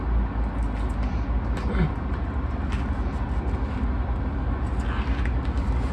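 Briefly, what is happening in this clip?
Plastic shrink-wrap crinkling and rustling as it is pulled off a vinyl LP sleeve.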